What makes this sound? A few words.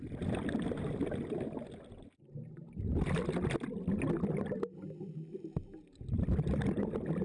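scuba bubbles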